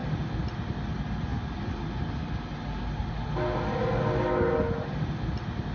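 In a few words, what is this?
train horn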